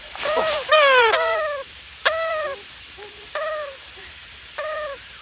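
Parrot calling: a series of four or five short, harsh calls, each arching and then dropping in pitch. The loudest comes about half a second in.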